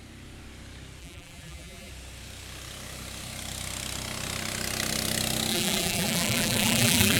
Sound effects > Vehicles
Ghe - Boat
Boat drive by relative's house. Record use Zoom H4n Pro 2025.01.16 10:38
boat, engine, ghe, motor